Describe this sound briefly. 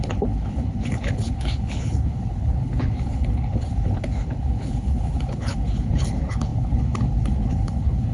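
Paper tear-off seal on an iPhone box being pulled off.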